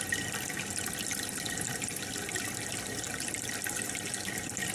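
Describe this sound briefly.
Aquarium water bubbling and trickling steadily as a stream of air bubbles rises through the tank, with many small fine pops.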